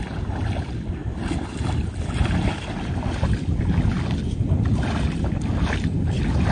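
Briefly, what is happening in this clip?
Wind buffeting the microphone, with the sloshing splashes of legs wading through shallow water.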